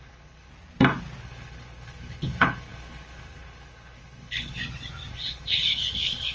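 Two sharp knocks about a second and a half apart, then small birds chirping rapidly from about two-thirds of the way through, over a low steady hum.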